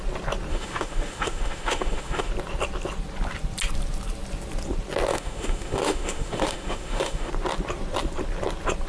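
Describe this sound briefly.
Spicy jjolmyeon noodles slurped and chewed close to the microphone.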